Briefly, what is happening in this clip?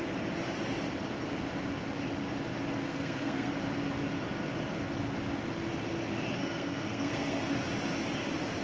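Boeing 777's twin jet engines at taxi power: a steady rumble and hiss with a low hum running through it.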